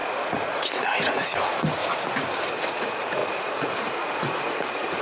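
A person whispering a few hushed words at the start and again from about a half to one seconds in, with scattered soft clicks and taps around them. A faint steady high tone comes in near the end.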